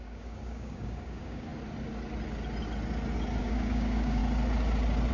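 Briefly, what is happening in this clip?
Fire truck's diesel engine idling.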